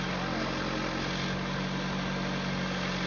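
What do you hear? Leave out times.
Backhoe engine idling steadily.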